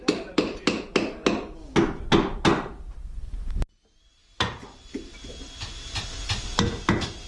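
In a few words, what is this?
mallet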